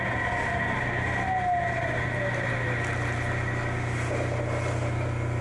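Sendai Subway 1000 series train running, heard from inside the car: a steady low rumble and hum from the wheels and Mitsubishi IGBT-VVVF traction motors. A fainter whine falls in pitch about one and a half seconds in.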